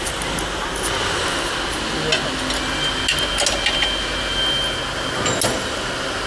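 Steel spanners clinking on a forklift mast's hydraulic hose fitting: one sharp metallic click, then a quick cluster of four around halfway, and one more near the end.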